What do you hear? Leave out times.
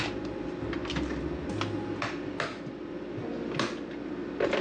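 Scattered sharp clicks and light knocks of hand tools and small hardware being picked up, handled and set down, about half a dozen in all, over a steady low hum.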